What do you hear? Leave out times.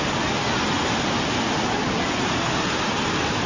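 Steady rushing roar of the waterfalls on the Gooseberry River.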